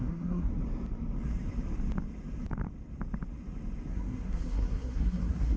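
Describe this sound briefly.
Wind buffeting the microphone of a handlebar-mounted camera on a moving road bike, a continuous low rumble mixed with tyre noise on the asphalt.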